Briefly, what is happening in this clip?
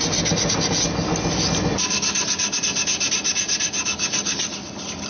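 A small handheld drill whirring on a carved wooden cup in two runs, each spinning up to a steady high whine.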